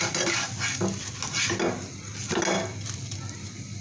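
White plastic spatula scraping and tapping against a non-stick frying pan as a folded egg paratha is pushed and turned, several strokes, the loudest about two and a half seconds in, over the steady sizzle of the paratha frying in oil.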